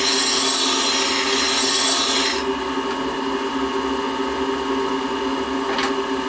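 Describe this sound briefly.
Electric grinder with a diamond wheel running steadily while a steel lathe thread-cutting tool bit is ground against it in spells.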